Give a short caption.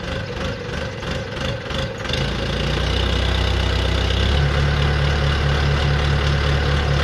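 WZ15-10 backhoe loader's diesel engine running while the rear backhoe arm is worked.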